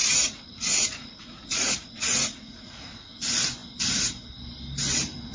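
Aerosol spray paint can hissing in about eight short bursts, mostly in pairs, as quick light passes of a first coat of paint are laid on.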